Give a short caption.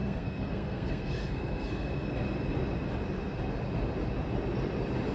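R142 subway train pulling out of the station and running away along the track.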